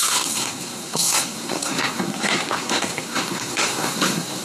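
Close-up eating sounds of a fried onion ring: a bite at the start, then crisp, irregular crunches about once a second as it is chewed.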